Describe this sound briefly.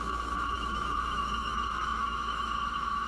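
Warrior bench grinder running steadily.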